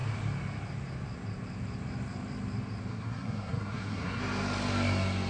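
Road traffic: motorcycle engines running and passing on the street, a steady engine hum that grows louder near the end.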